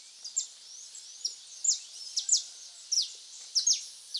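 Songbirds chirping at dawn: a series of sharp, high-pitched notes that sweep quickly downward, with a few upward slides, repeating irregularly about one to two times a second.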